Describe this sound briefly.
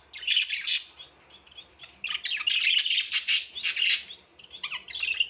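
Several budgerigars chattering and chirping in quick bursts.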